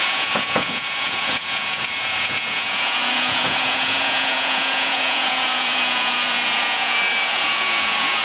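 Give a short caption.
Wood lathe running steadily with a whine that wavers slowly in pitch, spinning a wooden vessel.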